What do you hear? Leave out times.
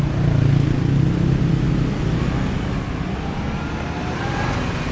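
Komatsu 1.5-ton forklift engine running as the truck is driven around.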